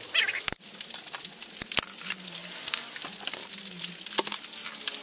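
Scattered metal clinks and sharp knocks from a lug wrench and loosened lug nuts as a car wheel is taken off, with nuts dropping onto concrete.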